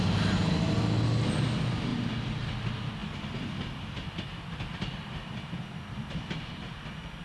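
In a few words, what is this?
diesel locomotive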